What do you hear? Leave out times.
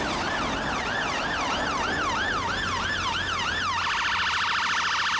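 Emergency vehicle sirens. First an unmarked Skoda Octavia's fast-warbling siren passes.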